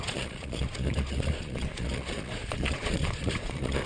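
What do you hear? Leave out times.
A person running over dry leaf litter on a forest floor: quick, uneven footfalls and rustling.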